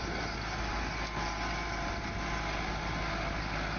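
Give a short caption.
Massey Ferguson tractor's diesel engine running steadily under load while pulling a disc harrow through the soil.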